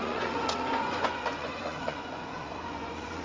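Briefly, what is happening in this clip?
A heavy engine running steadily.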